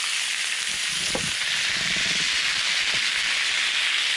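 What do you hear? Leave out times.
Raw yellowtail kingfish head and wings sizzling on a hot, salted barbecue grill plate.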